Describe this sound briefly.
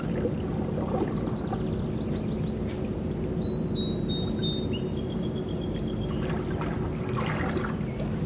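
Canoe paddles dipping and pulling through calm water, with trickling drips and a few soft knocks, over a steady low hum.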